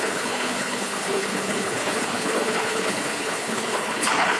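Propane torch flame hissing steadily while a cordless drill spins a brass rifle case in its flame for annealing, the drill motor's hum shifting in pitch. A short sharp sound about four seconds in.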